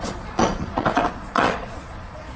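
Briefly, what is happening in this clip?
Wooden spoon knocking against an enamel mixing bowl as a vermicelli filling is mixed.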